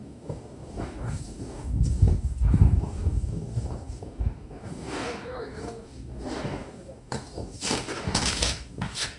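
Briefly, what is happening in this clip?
Snow being pushed and scraped off a car's windshield by a gloved hand and a small plastic ice scraper.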